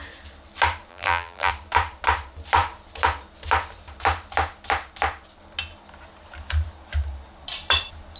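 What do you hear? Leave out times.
Kitchen knife cutting zucchini on a cutting board.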